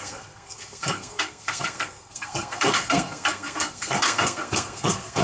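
Car's factory lug wrench on a wheel nut clanking and knocking as a man stands and bounces his weight on it; the nut is overtightened and does not give. The knocks are sparse at first and come several a second in the second half.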